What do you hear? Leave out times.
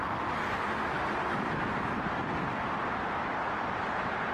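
Steady road traffic noise: the tyre roar of passing cars, swelling and easing gently as vehicles go by, with a faint low engine hum now and then.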